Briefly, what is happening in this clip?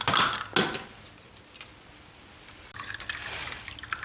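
Small plastic pots and metal parts being handled around an ultrasonic cleaner's wire basket.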